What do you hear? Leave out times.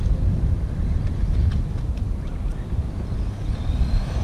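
Small 1/20-scale electric RC car (Wltoys 20409) driving around, its motor whining up and down in pitch several times as it speeds up and passes, over a constant low rumble.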